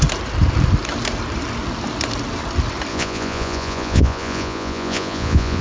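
Bicycle rolling along a wet asphalt path: low tyre rumble with light rattles and clicks, and two louder knocks in the second half as it goes over bumps.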